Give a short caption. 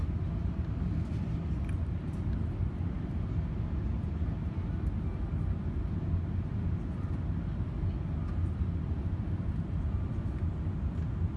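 Steady low rumble of an Airbus A380 heard inside the cabin on approach: engine and airflow noise with the flaps extended.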